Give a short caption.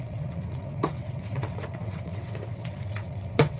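Scattered clicks, taps and crinkles of a trading-card box and its foil-wrapped pack being opened and handled, over a steady low hum.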